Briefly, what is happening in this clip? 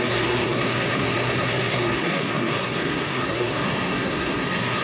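Ellis bandsaw cutting through 1.5-inch aluminum tubing: a steady sawing sound of motor and blade on metal, its tone shifting a few times as the cut goes on.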